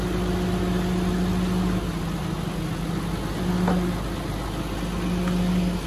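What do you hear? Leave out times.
Heavy diesel earthmoving machinery running steadily.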